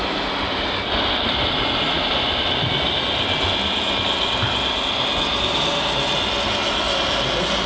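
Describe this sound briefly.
Radio-controlled model tipper trucks driving on a sand track, making a steady mechanical running noise with a high whine.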